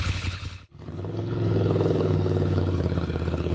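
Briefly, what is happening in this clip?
Ducati Scrambler Cafe Racer's 803 cc air-cooled L-twin idling steadily with a fast, even pulse.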